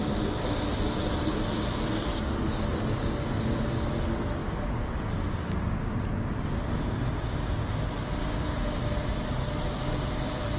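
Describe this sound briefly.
Electric motor whine of a Heng Long Atlantic radio-controlled yacht running on the water.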